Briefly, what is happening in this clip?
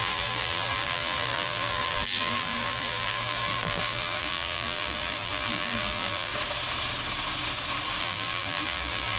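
Chicken legs sizzling in hot canola oil in an electric deep fryer, a steady frying hiss, the pieces fully cooked and being lifted out.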